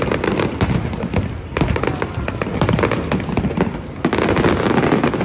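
Fireworks display: aerial shells bursting in a steady barrage of bangs and dense crackling, with louder bangs roughly once a second.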